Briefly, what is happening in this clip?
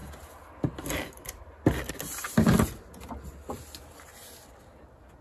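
Cardstock and a tape-runner adhesive dispenser being handled on a craft table.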